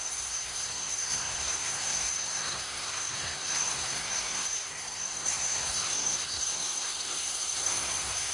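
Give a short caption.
Cordless stick vacuum running with a steady high-pitched motor whine as its nozzle is worked over sofa cushions and upholstery.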